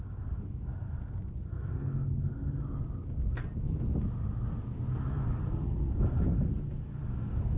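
Engine running steadily with a low hum that swells a little partway through.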